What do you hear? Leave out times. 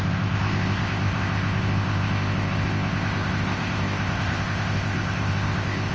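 Komatsu D58P crawler bulldozer's diesel engine running at a steady speed as the machine pushes dirt.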